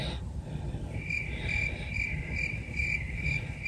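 Cricket chirping, short regular chirps at about two to three a second, starting about a second in.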